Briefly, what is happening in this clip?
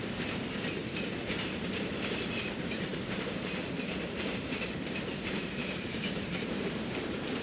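HO scale model freight cars rolling past on the track, a steady rapid clatter of wheels clicking over the rail joints.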